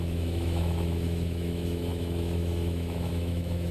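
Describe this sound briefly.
Piper PA-34 Seneca II's two six-cylinder piston engines and propellers droning steadily in flight, heard inside the cabin, with some of the overtones pulsing slowly on and off.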